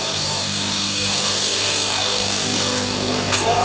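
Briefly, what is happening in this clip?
Steady electric machine hum.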